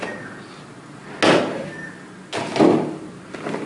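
Cardboard box being handled as the inner box of a graphics-tablet package is slid out of its outer printed sleeve, with two sudden scraping sounds about a second apart, each fading quickly.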